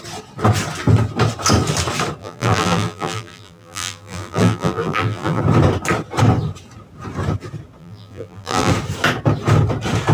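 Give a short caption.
Plastic top panel of a twin-tub washing machine being worked loose and lifted off the cabinet: repeated irregular knocks, clacks and rattles of plastic.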